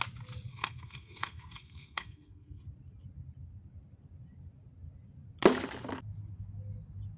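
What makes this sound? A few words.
air rifle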